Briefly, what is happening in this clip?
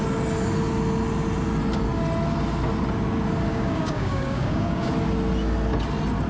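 Skid steer running at working revs with a steady whine.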